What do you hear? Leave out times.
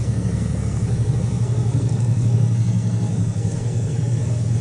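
Steady drone of a road vehicle's engine, heard from a vehicle following a loaded logging truck along a winding road.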